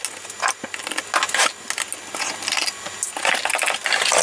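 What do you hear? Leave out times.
Metal case and screws of an avionics compass computer being worked on: irregular clicks, clinks and scrapes as screws are undone with a screwdriver and the metal panels and chassis are handled.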